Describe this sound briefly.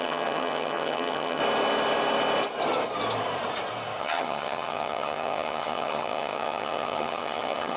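Tractor diesel engine running at a high steady speed.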